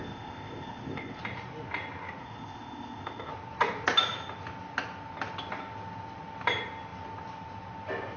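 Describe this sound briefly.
Scattered metallic clinks and taps of wrenches and bolts against steel pipe flanges while a butterfly valve is bolted onto a rubber expansion joint.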